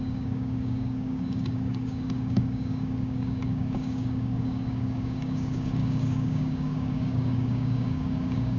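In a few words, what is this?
hum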